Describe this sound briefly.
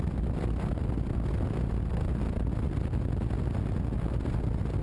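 Steady wind buffeting the microphone of a camera on a moving motorcycle, with the bike's engine running underneath at a constant pace.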